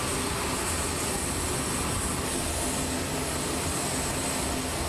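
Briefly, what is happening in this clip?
Loud, steady aircraft turbine noise with a low rumble.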